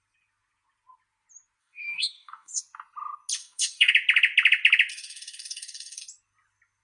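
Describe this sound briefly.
Thrush nightingale singing.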